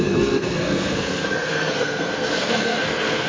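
Starch-coated potato and eggplant pieces deep-frying in a wok of hot oil, a continuous sizzle as a metal ladle turns them.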